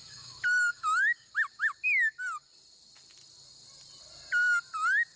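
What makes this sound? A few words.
bird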